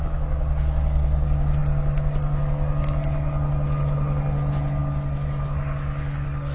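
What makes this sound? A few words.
engine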